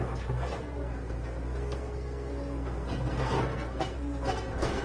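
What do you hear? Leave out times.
A toy remote-control excavator's small electric motors whine, stepping between a few steady pitches as they switch on and off. Irregular gear clatter and scraping sound now and then.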